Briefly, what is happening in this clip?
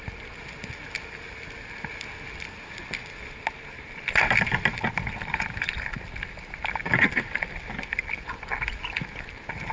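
Underwater sound from a diving camera.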